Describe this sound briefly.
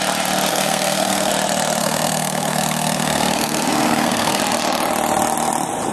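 Model-airplane YS four-stroke glow engine running on the ground.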